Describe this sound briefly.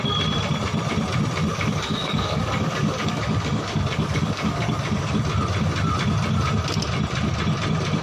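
Gas brazing torch flame burning steadily over the steady, rapid, rhythmic running of a motor.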